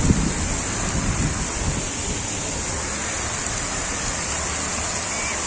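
Dozens of fountain jets spraying in a dome and falling back into the pool: a steady rushing, hissing splash of water.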